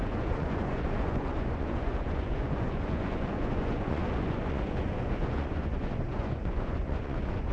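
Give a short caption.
Wind buffeting the microphone on the deck of a cruise ship at sea, a steady, deep rumbling noise with no let-up.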